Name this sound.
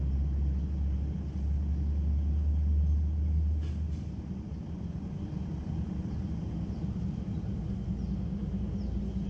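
diesel train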